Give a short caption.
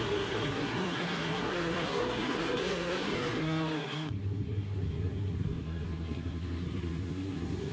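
Mud drag trucks and buggies running hard down a mud pit, their engines revving up and rising in pitch under full throttle. The sound jumps abruptly between separate runs several times.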